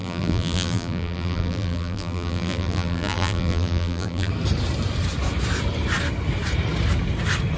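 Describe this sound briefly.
Moulding sand being scraped and packed by hand around an aluminium pot pattern, with scattered light clicks and clinks from the perforated steel ring flask, over a steady low rumble.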